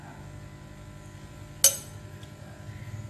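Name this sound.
spoon and pot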